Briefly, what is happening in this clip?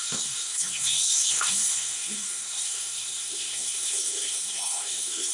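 Tamarind water sizzling and bubbling in a hot steel wok.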